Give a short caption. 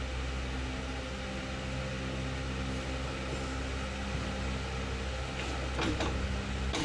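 Scattered sharp metallic knocks and clunks from the rear suspension.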